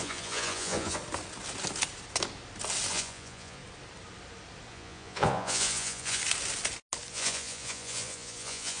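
Cardboard power-supply box being handled and opened, with scraping, crinkling and clicking of the box and its bubble-wrap packing. There is one louder knock or scrape about five and a half seconds in.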